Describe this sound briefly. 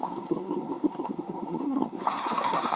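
Underwater: small rocks rolling and clicking against each other across the sea floor as the current and tide move them, a steady crackle of many small ticks.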